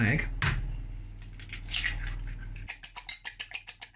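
An egg cracked with one sharp knock against a ceramic bowl, then a fork beating the egg in the bowl, a rapid run of light clicks of metal on china in the last second.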